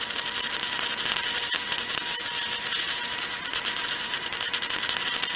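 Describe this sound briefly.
Stick (shielded metal arc) welding arc.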